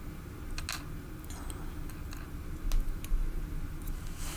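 A few small metallic clicks and ticks of steel tweezers against a lock cylinder and a metal pin tray as pins and springs are picked out, the sharpest about a second in.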